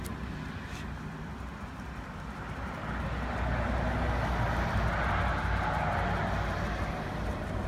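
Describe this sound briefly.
Passing road traffic: a steady rush of vehicle noise that swells and fades in slow waves, over a low hum, with a few faint scattered taps.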